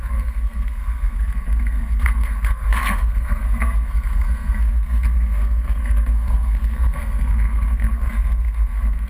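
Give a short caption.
Steady deep rumble of a 4x4 driving down a rough dirt track, picked up by a camera mounted on its bonnet.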